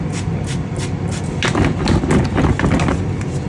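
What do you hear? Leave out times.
A few quick spritzes of a Fry Light garlic oil pump spray over parboiled potato chunks in a plastic colander.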